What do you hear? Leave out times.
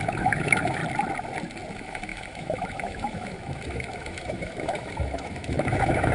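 Scuba diver breathing through a regulator underwater, heard from the diver's camera.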